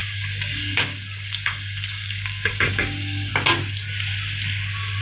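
Chopped onions and green chillies with a mustard-seed and chana dal tempering sizzling steadily as they fry lightly in oil in a pan, stirred with a spatula, with a few sharp clicks scattered through.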